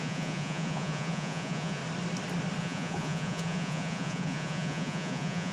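Steady low hum with an even rushing hiss, and a few faint light taps as a metal pot of boiled bitter gourd is tipped and drained over a stainless steel sink.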